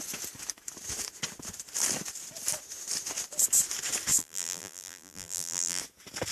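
Footsteps crunching in snow at a walking pace, an uneven run of crunches with a few sharper ones about one and a half, three and a half and five and a half seconds in.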